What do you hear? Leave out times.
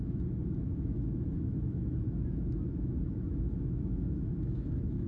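Boeing 737-800 jet engines and rushing air heard from inside the passenger cabin: a loud, steady, low rumble that holds even throughout.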